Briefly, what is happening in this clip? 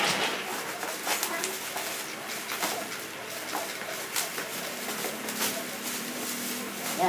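Plastic wrapping rustling and crinkling as it is pulled off a cardboard box, with many small clicks and knocks of handling.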